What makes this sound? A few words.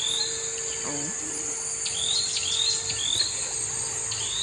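insects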